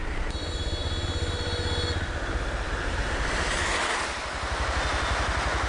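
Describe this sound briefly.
Motorcycle engine running steadily with an even low pulse as the bike rolls and slows to a crawl.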